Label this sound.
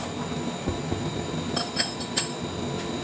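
lathe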